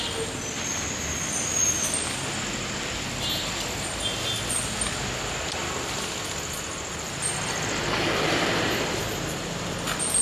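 Steady low rumble of road traffic, growing louder for a couple of seconds about seven and a half seconds in, with a single sharp click about five and a half seconds in.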